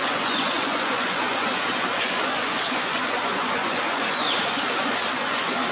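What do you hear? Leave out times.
Forest ambience: a steady high insect hum, with several short sharp clicks and a couple of brief falling bird chirps.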